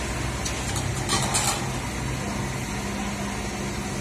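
Steady low engine-like hum, with a short clatter about one and a half seconds in.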